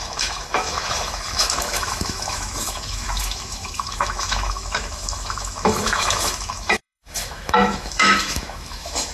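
Beef and yogurt sauce sizzling and bubbling in a steel karahi over a wood fire, being stirred with a wooden spoon that scrapes and clicks against the pan, as the yogurt's water cooks off. A couple of sharp knocks about seven and a half seconds in are the loudest sounds.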